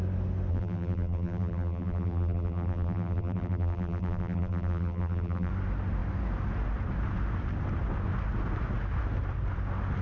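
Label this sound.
motorbike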